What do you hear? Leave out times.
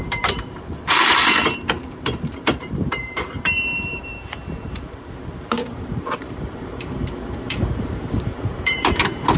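Power tool driving in the mounting bolts of a new rear strut in bursts.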